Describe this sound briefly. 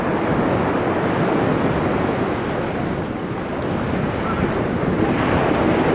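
Sea surf.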